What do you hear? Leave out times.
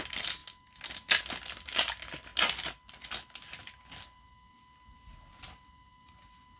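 Foil trading-card booster pack wrapper being torn open and crinkled.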